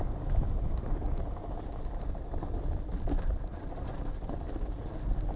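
Wind buffeting a bike-mounted camera's microphone as a mountain bike rolls downhill over loose rock, with tyre crunch and scattered small clicks and rattles from the bike.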